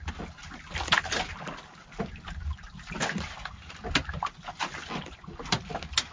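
A wet fishing handline being hauled in hand over hand over the side of a boat with a hooked fish pulling on it: short swishes and splashy drips coming irregularly, over a low steady rumble of water against the hull.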